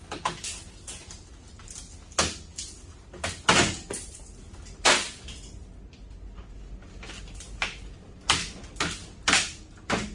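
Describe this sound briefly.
Irregular sharp clicks and metal clanks of a microwave's parts being handled and unscrewed while its door handle is taken off.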